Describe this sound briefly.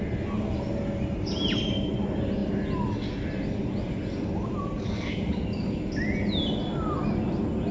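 Several birds chirping and calling, short rising and falling chirps again and again, over a steady low rumble of background noise.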